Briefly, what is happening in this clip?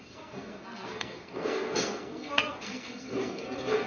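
Restaurant clatter: dishes and metal spoons clinking in short sharp knocks throughout, over people's voices talking and a brief laugh.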